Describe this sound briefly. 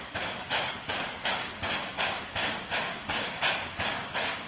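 JS-class 2-8-2 steam locomotive working slowly.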